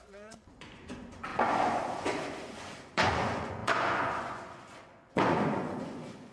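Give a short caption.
Snowskates on rails and snow: several long sliding, scraping stretches that fade out, with sharp loud clacks of the board hitting rails and landing, about eight in all.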